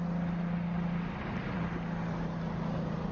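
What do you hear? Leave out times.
Car engine and exhaust heard from inside a moving car.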